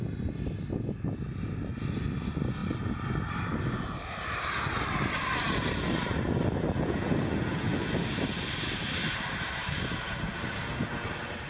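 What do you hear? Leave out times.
JetCat Titan model turbine in a radio-controlled Raptor jet, whining in flight.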